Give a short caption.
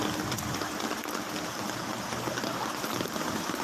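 Floodwater splashing and rushing against the side of a vehicle as it drives through a flooded street, with the vehicle's engine humming steadily underneath.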